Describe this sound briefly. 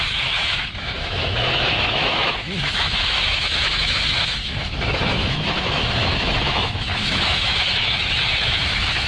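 Skiboard edges scraping and hissing across groomed snow in a series of turns, rising and falling with each turn, with wind buffeting the microphone underneath.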